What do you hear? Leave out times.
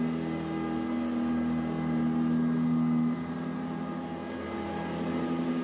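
Eureka High Filtration Commercial upright vacuum cleaner running on carpet, a steady motor hum and whine.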